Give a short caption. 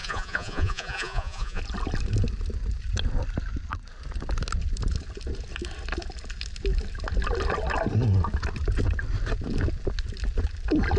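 Water heard from underwater: a muffled low rumble of moving water with gurgles and scattered small clicks, louder in a few stretches.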